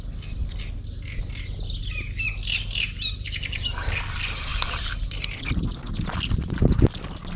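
Birds squawking and chirping in short calls, bunched in the middle, over a steady low rumble. A few dull knocks near the end.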